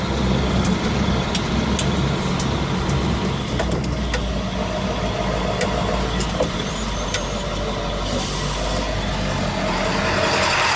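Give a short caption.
Steady low engine hum and road noise of a vehicle on the move, heard from inside its cab, with a few light ticks.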